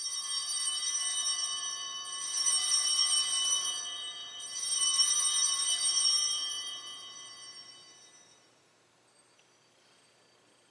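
Altar bells rung three times, about two seconds apart, each ring sustaining and then dying away over a few seconds. They mark the elevation of the chalice just after its consecration at Mass.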